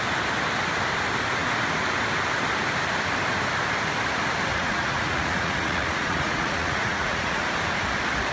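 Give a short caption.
Heavy rain pouring steadily, an even hiss.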